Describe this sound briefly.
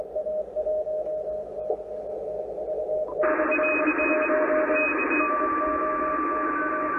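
ICOM IC-746 HF transceiver receiving CW through its DSP audio peak filter: a narrow, low-pitched receiver hiss with a Morse code note keyed on and off.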